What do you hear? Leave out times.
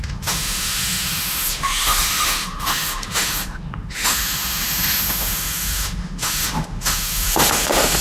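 Aerosol spray paint can hissing in short strokes with brief gaps between them as outline lines are sprayed.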